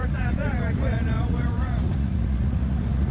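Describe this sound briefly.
Close ATV engine running with a steady low rumble.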